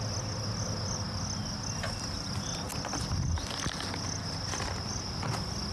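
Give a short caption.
Steady high chirring of field insects.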